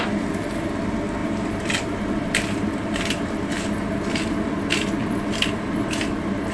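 Handheld spice grinder being twisted over a pan, a short crunching grind about every half second to second, over a steady low background hum.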